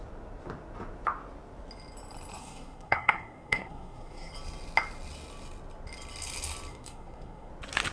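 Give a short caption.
Brown sugar and seeds poured into a glass mug.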